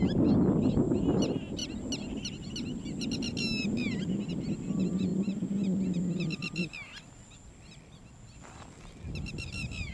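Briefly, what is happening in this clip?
Birds calling outdoors in quick series of short, chirping notes over a loud, uneven low rumble.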